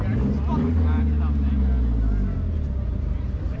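A car engine running close by, its low steady drone loudest from about a second in and fading in the last second, with background chatter from a crowd.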